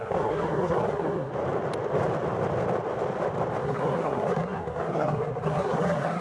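Steady, loud jet roar from a Boeing F-15QA Eagle's twin F110 turbofans as the fighter climbs away after a touch-and-go.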